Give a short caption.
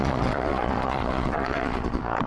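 Paintball marker firing: scattered shots.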